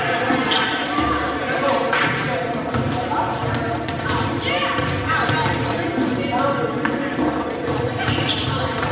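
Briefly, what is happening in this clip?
Many voices talking and calling out at once in a reverberant gymnasium, with scattered thuds of a volleyball being hit and bouncing on the wooden floor.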